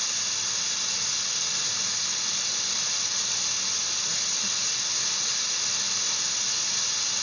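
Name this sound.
car exhaust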